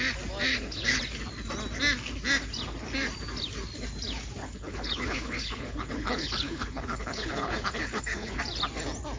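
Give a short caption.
A large flock of domestic ducks quacking, many short calls overlapping in a steady, continuous chatter.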